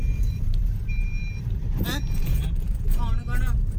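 Car cabin noise while driving: a steady low rumble from the moving car. Two short high beeps sound about half a second apart near the start, and brief voices come in around the middle and near the end.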